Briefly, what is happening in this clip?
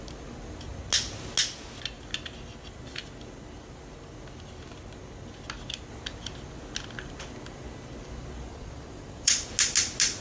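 Sharp plastic clicks from a Rexing dashcam being handled and adjusted at its mount.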